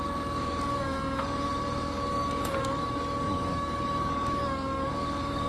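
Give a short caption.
Jones & Shipman horizontal surface grinder running.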